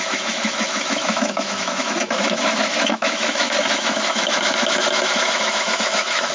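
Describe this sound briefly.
Scattered knocks and clatters.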